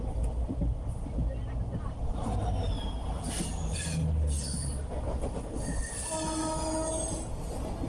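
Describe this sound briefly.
Express train running at speed on an electrified line, the coach rumbling steadily.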